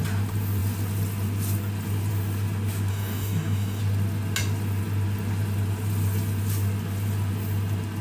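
Pancit noodles sizzling and squelching in a non-stick frying pan as metal tongs toss them, over a steady low hum; one sharp click of the tongs about four and a half seconds in.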